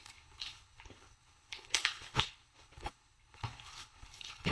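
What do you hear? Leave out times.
Clear plastic wrap being picked at and peeled off a steelbook case by hand: scattered soft crinkles.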